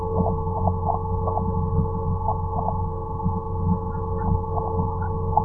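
Steady electrical hum with several held tones and a low rumble, broken by soft irregular blips two or three times a second.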